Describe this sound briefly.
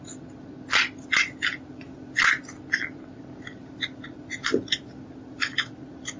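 Metal ball-tipped tool scraping and digging pressed powder blush out of its plastic pan: irregular crisp scratches and clicks as the powder crumbles, coming in clusters.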